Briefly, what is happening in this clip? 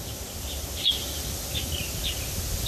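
Small birds chirping on and off over a steady low rumble, with a few sharp clicks here and there.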